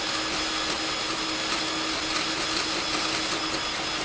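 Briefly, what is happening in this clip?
Creality 3D printer running a print: the stepper motors whir and warble in shifting tones as the print head moves.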